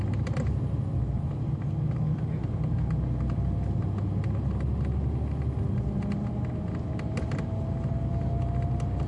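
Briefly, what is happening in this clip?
A 2011 NABI 416.15 (40-SFW) transit bus, with a Cummins ISL9 diesel engine and a ZF Ecolife 6-speed automatic transmission, heard from inside while driving.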